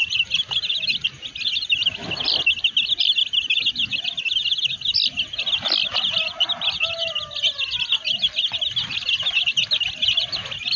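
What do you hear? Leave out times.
A brood of young free-range village chicks peeping continuously in a dense, high-pitched chorus, with a few short lower calls now and then.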